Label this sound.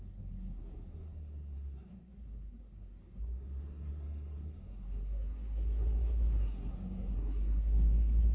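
rumble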